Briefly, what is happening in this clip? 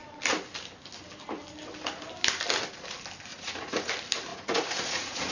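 Clear plastic wrapping crinkling and crackling as it is cut and peeled off a stackable plastic storage box, with scattered sharp clicks and knocks of the hard plastic.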